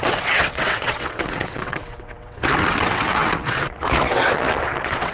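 Hands rummaging through dumpster trash: plastic bags and packaging crinkling and rustling, cardboard scraping, and loose dry pet-food kibble shifting and crunching underfoot and under the gloves. A short lull about halfway, then steady rustling again.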